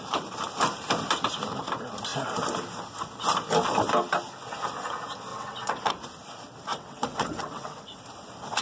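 Metal hydraulic hose couplers being worked onto a garden tractor's quick-coupler fittings: an irregular run of clicks and knocks as the sleeves are pulled back and the couplers pushed in to lock, loudest about three and a half seconds in.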